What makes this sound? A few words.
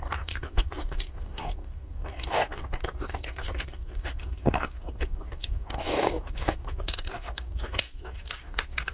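chewing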